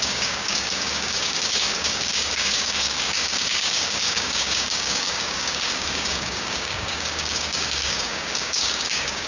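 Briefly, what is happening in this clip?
Steady rain pattering, with the Mercedes Sprinter tractor unit's engine humming as it pulls the stage trailer away.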